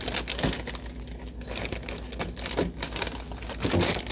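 Plastic packaging crinkling and rustling as cheese packages and bags are handled in a refrigerator drawer, in many short crackles, with a loud knock about four seconds in.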